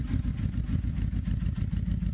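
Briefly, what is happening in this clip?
Yamaha XVZ1300 Royal Star's V4 engine idling steadily through its stock-looking chrome exhausts, a deep, fast and even exhaust pulse.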